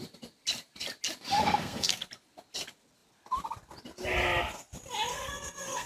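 Several short animal calls, the longest about four and five seconds in, with rustling and scuffing noises between them.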